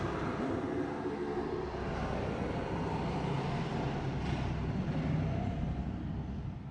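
Enduro dirt bike engines revving up and down hard as riders climb over a pile of giant tires. The sound fades out near the end.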